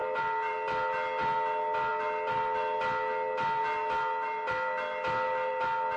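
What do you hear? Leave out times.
Church tower bells ringing the noon peal, heard close up inside the belfry: loud, rapid, continuous strikes over a sustained ringing of several overlapping bell tones.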